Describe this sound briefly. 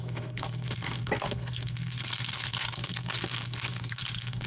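Crinkly plastic blind-bag wrappers of mini figures being crumpled and torn open by hand.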